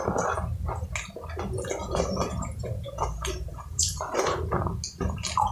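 Close-miked wet eating sounds of a man chewing fried rice and chilli paneer, with squelching as his fingers mix and scoop the saucy rice from a plastic tray. Irregular small clicks and smacks.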